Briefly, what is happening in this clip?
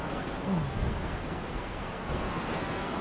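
Rough inlet surf breaking and churning against the pier pilings, mixed with wind buffeting the microphone.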